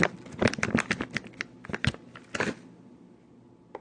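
A packet of bacon pieces crinkling and rustling as the bacon bits are shaken out onto the salad, a quick run of small rustles and clicks that stops about three seconds in.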